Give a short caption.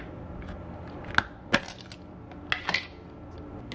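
Kitchen handling sounds while a plate of burrata and tomatoes is put together: sharp clicks and clacks of a plastic tomato container and a plastic tub, metal tongs and dishes.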